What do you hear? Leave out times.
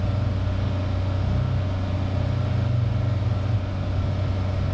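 Exhaust of a 1.3-litre Toyota 2SZ-FE inline-four engine running at a steady idle, heard at the tailpipe with a deep even hum. It is running just after a WAKO'S RECS intake-cleaner treatment, still burning off the cleaner in heavy white exhaust smoke.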